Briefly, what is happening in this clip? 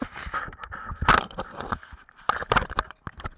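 Handling noise from a body-worn action camera: irregular scraping and knocking as the camera rubs against a wetsuit and harness.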